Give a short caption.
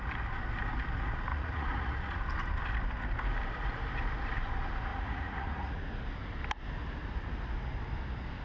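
Wind rushing over a bike-mounted camera microphone and a steady whirring of bicycle tyres rolling on a snowy, icy cycle lane.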